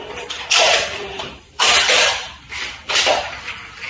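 Nerf Roundhouse XX-1500 foam-dart blaster being pumped and fired, a few short, sharp clacks and thwacks: one about a second in, two close together in the middle, and one more later.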